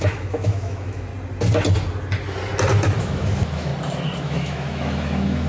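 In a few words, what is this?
batter mixing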